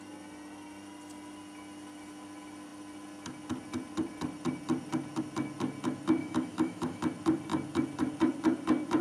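Small hobby metal lathe motor starting and running with a steady hum. About three seconds in, a 3 mm cut-off tool begins an interrupted plunge cut into an off-centre aluminium bar. The cut knocks rhythmically, about four to five times a second, once each turn of the offset work, with chatter.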